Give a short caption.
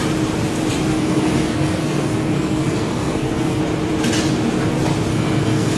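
Steady mechanical hum with a constant low tone, with a few faint light clicks.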